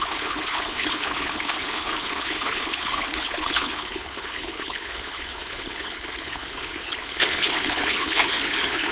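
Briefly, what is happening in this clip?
Small stream of water running and splashing over rocks, with splashing and swishing as fresh greens are rinsed in a water-filled enamel basin.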